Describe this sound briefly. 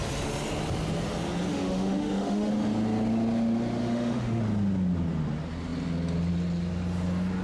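A Lion Air Boeing 737's twin jet engines at takeoff thrust: a loud, steady roar through the takeoff roll and climb-out.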